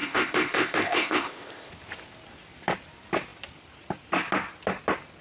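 Hammer driving 2-inch nails into the wooden planks of a boat hull: a quick run of about five blows a second, each with a short ring, that stops about a second in. After a pause, a few slower single blows follow.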